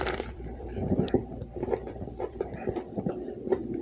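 A big bite into a sandwich layered with potato chips, a sharp crunch right at the start, followed by close-up chewing with scattered small crunches and wet mouth clicks.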